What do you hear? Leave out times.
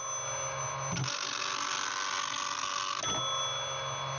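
A 1979 Teletype Model 43 teleprinter's dot-matrix print head printing line after line of test pattern.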